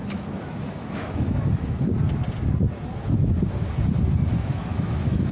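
Gusty typhoon wind buffeting the microphone in uneven rumbling surges as the gusts strengthen.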